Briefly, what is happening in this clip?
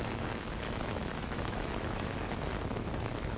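Small camera drone's motors and propellers running steadily, with wind rushing over the microphone and a faint high whine that comes and goes.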